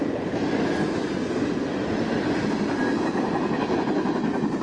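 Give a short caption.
Diesel freight train passing close by.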